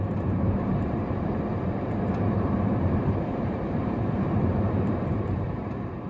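Steady road noise of a moving car, tyres and engine, heard from the vehicle.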